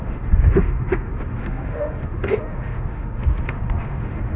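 Soft, scattered scrapes and rubs of gloved hands working a rubber tie rod boot outwards along a steering tie rod, with a low bump about half a second in.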